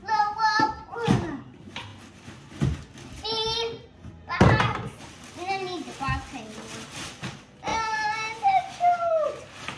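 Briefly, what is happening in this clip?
A young child's voice making wordless vocal sounds and squeals in several phrases.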